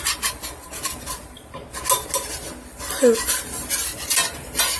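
Metal cutlery clinking and clattering against a skillet and stovetop: a string of short, irregular clanks and scrapes, the loudest about two seconds in and near the end.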